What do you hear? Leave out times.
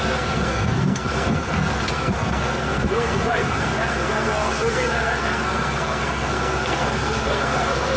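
A heavy construction machine's engine running steadily at a concrete pour.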